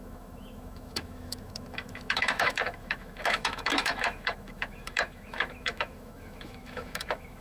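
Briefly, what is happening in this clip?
Hand socket ratchet clicking in short runs as bolts are worked, with scattered sharp clicks and knocks of tools on metal.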